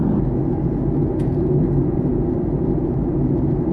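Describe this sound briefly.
Steady cabin rumble of a Boeing 737-800 in descent, from its engines and the airflow past the fuselage, heard at a window seat.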